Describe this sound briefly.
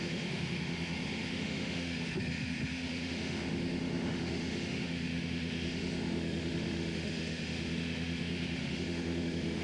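Yamaha YZF-R6 sport bike's inline-four engine idling steadily at a standstill.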